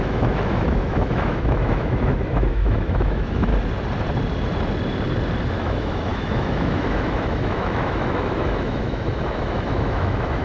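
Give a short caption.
Honda CRF250L's single-cylinder four-stroke engine running at road speed under steady wind rush on the microphone, the bike slowing gradually.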